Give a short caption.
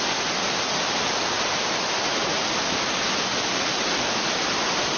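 Grey Mare's Tail waterfall.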